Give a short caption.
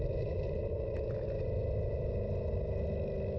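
Exhaust of a cammed Camaro SS V8 with an MBRP exhaust system, heard close at the tailpipe as the car is driven. It runs steadily, with only small rises and falls in pitch.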